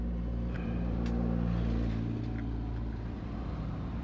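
Suzuki Smash 115's single-cylinder four-stroke engine, freshly fitted with a 57 mm big-bore cylinder block, running steadily and rising a little in speed about one to two seconds in. There are a few light clicks over it.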